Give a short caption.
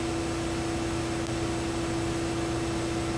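Steady electrical hum with a constant buzzing tone over even hiss, and two faint clicks: an empty audio track with only line noise from the tape transfer.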